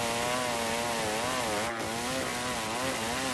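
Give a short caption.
Two-stroke chainsaw ripping a pule (Alstonia) log lengthwise into boards, running steadily under load with its engine note wavering up and down.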